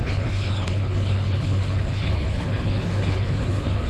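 Boat engine running at a steady low hum while towing a shrimp trawl, with gulls calling faintly overhead and a single light click about a second in.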